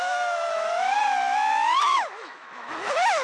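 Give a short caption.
Brushless motors and propellers of an iFlight Nazgul5 5-inch FPV quadcopter whining in flight, the pitch rising and falling with each throttle punch.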